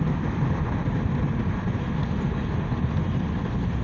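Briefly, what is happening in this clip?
Steady road and engine rumble of a moving car, heard from inside its cabin.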